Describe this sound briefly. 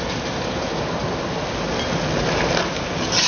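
Cubed butternut squash sizzling steadily in melted butter in a Dutch oven as it is stirred with a slotted spoon.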